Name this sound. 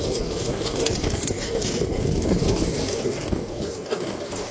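cart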